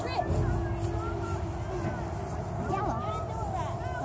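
Children's voices and chatter in the background, fainter than the shouting around it, with a faint steady hum through the first second and a half and a low rumble about half a second in.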